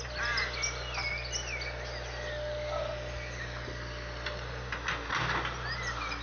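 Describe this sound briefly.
Scattered short animal calls over a steady low hum.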